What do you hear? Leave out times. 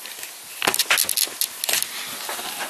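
Handling noise.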